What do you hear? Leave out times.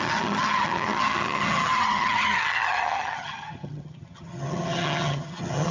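Chevrolet Corvette Stingray's 6.2-litre V8 revving up and down again and again while its tyres squeal steadily in a smoky burnout.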